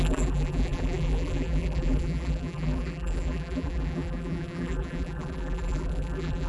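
Steady low outdoor rumble: wind buffeting the microphone mixed with the hum of distant road traffic.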